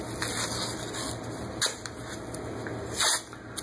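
White athletic tape being pulled off the roll and torn by hand while it is wrapped round an ankle: a sharp short rip just under two seconds in, then a longer rasping rip a little after three seconds, with soft handling rustle between.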